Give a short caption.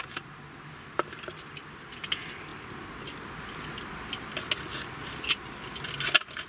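Wood fire crackling with scattered sharp pops, along with clinks and rattles of cookware being handled.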